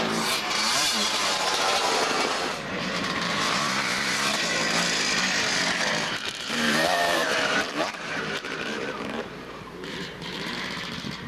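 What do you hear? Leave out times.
Off-road dirt bike engines revving and passing one after another.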